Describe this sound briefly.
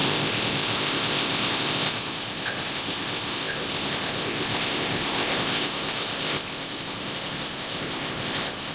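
Bone-in pork chops sizzling steadily as they sear on a hot griddle plate over gas burners.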